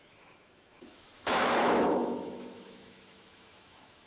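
Bonnet of a Toyota Land Cruiser slammed shut: one loud metallic clang about one and a half seconds in, ringing and fading over about a second and a half.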